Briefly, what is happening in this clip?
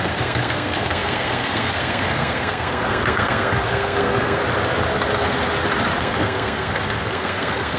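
OO gauge model trains running on the layout's track: a steady electric-motor hum with wheels clicking over the rail joints.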